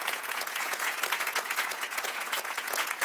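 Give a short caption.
Audience applauding.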